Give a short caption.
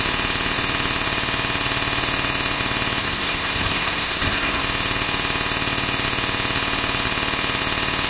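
Steady, loud static-like hiss filling every pitch, brightest in the highs, with faint steady tones in it and no change in level.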